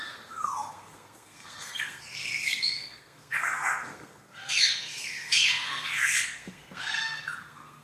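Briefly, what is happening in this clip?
Several kittens mewing over and over: shrill cries that slide down in pitch, coming in clusters with short pauses between them.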